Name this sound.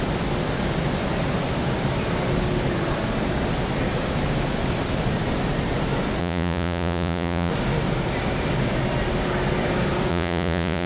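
background rumble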